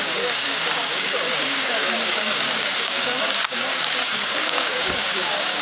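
Indistinct voices of several people talking in the background over a steady hiss. A brief click a little under three and a half seconds in.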